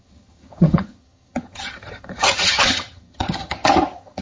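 Hands handling a shrink-wrapped plastic toy egg carton: short bursts of rubbing and scraping on the film wrap, with a sharp knock just under three seconds in.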